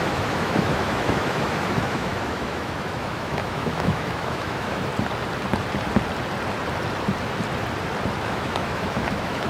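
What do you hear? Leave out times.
Steady rain falling on water and grass: an even hiss dotted with small drop ticks.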